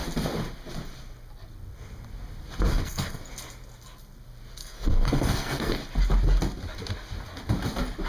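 Several bursts of bumping and rustling as a Brittany puppy scrambles about on a couch and carpet, with the handheld camera jostled against her.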